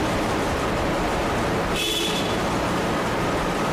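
Steady background hiss, with a brief high tone about two seconds in.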